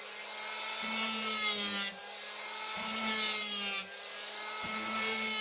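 Electric hand planer running and cutting a wooden board in about three passes of roughly two seconds each, its whine sagging slightly in pitch and the cutting noise swelling as each pass loads the blades.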